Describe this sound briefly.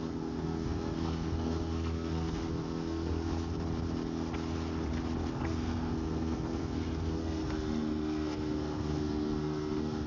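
Small fishing boat's engine running steadily.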